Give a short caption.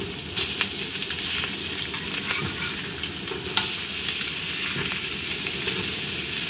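Fish steaks sizzling in oil on an iron tawa, a steady frying hiss, with scattered sharp scrapes and taps of a metal spatula on the pan as the pieces are turned.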